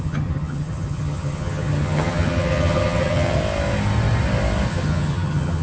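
A motor vehicle engine running steadily with a low rumble. About two seconds in, a louder whine comes in over it.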